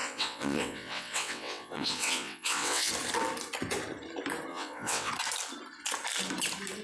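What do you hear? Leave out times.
Two people eating panipuri: crisp fried puri shells cracking and crunching in the mouth, with wet chewing, in many sharp, irregular crunches.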